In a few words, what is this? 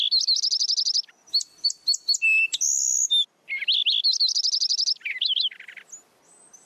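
sparrow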